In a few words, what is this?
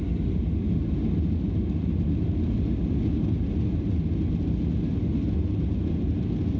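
jet airliner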